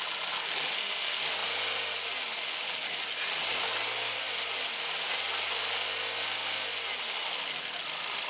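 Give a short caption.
2015 FAW Oley's four-cylinder engine running in the open engine bay and revved in short blips, the pitch rising and falling several times in three groups between stretches of steady running.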